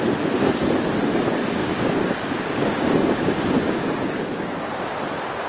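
Wind blowing over the microphone: a rushing noise that swells and eases in gusts.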